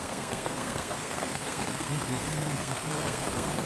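Heavy rain falling steadily, an even hiss of rainfall.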